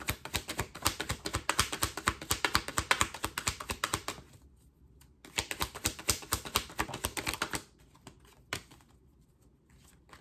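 A deck of tarot cards shuffled by hand: a rapid patter of cards clicking against each other in two runs, with a short pause about halfway and then a single tap near the end.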